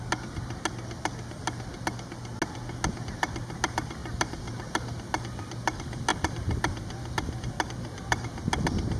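Wooden drumsticks striking a rubber drum practice pad in crisp, evenly timed strokes, playing the 4-2-1 snare warm-up; the strokes come closer together later on. A steady low hum runs underneath.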